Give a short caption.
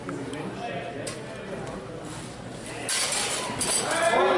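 Steel rapier and dagger blades clinking together in a fencing exchange.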